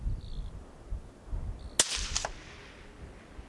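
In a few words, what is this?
rifle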